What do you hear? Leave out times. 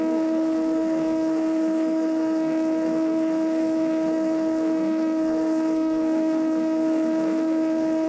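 Cessna 172N's four-cylinder Lycoming engine and propeller droning steadily in cruise, a strong held tone with higher overtones over rushing wind noise.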